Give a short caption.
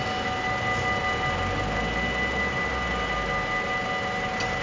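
Electric warning bells of a Dutch automatic half-barrier level crossing ringing steadily, several bells together, a sign that the crossing is closed for an approaching train.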